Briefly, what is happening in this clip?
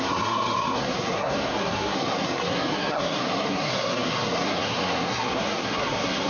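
Ocean surf breaking steadily, with wind on the microphone.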